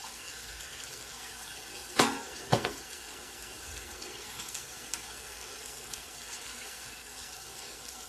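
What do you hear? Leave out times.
Chopped onions frying in olive oil in a stainless steel sauté pan over high heat, with a steady sizzle.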